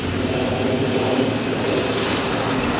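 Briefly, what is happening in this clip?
A steady engine rumble with a low hum, slowly growing louder.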